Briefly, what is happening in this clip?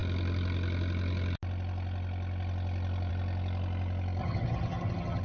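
A fishing boat's engine running steadily with a low, even hum while the boat pushes the prawn net.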